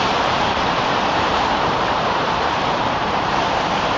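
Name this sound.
surf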